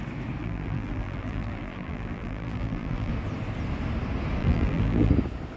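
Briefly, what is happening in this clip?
Road traffic passing now and then, in slow swells of vehicle noise over a steady low rumble.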